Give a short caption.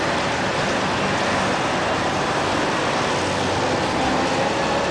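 Liebherr R962 hydraulic crawler excavator working under load: heavy diesel running steadily with a hydraulic whine that rises and falls as it digs and swings, and a few knocks of rock and steel in the bucket and truck bed.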